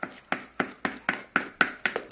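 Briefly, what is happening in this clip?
Spoon knocking against a mixing bowl while stirring soft pizza dough.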